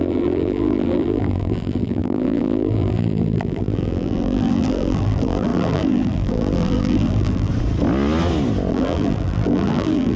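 Off-road dirt bike engine running close to the microphone. From about halfway through, its pitch rises and falls again and again in short bursts of throttle.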